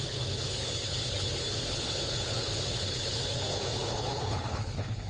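Fighter jet's engines heard from inside the cockpit while landing on an aircraft carrier: a loud, steady low rumble with a thin high whine over it. About two-thirds of the way through, the noise turns uneven as the jet reaches the deck.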